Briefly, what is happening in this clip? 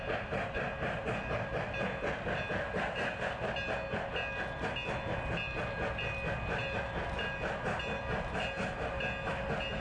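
Iowa Interstate 6988, a Chinese-built QJ 2-10-2 steam locomotive, working a loaded freight train: a steady rhythmic exhaust beat over rail noise.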